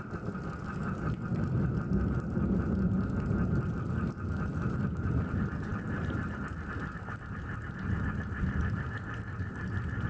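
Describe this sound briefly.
Tropical rain with a dense frog chorus.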